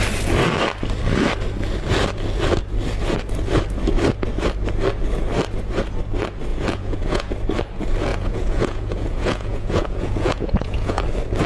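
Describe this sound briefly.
Refrozen shaved ice crunching in dense, rapid crackles as mouthfuls are bitten and chewed close to the microphone, with handfuls scraped up from the packed ice. A steady low hum runs underneath.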